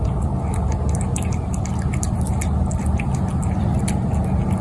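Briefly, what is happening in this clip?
Cat eating wet food from a plate: many quick, wet chewing and smacking clicks, over a steady low rumble.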